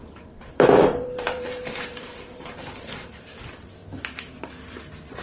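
A ceramic mixing bowl set down on the kitchen counter about half a second in: one sharp knock and a clear single ring that fades over about two seconds, followed by faint light clicks and rustling.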